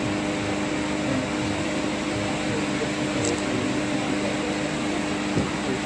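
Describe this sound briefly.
Steady background hum and hiss.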